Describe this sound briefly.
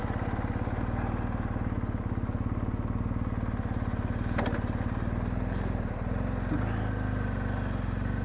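BMW R 1250 GS Adventure's boxer-twin engine running as the bike is ridden slowly.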